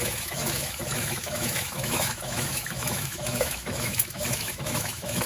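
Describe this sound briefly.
Brastemp Total BWL09A top-loading washing machine agitating its load in the rinse on the 'turbo' setting: water and clothes churning with a steady, rapid rhythm.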